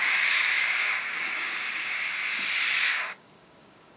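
Gravity-feed airbrush spraying paint: a steady hiss of air through the nozzle that cuts off suddenly a little over three seconds in.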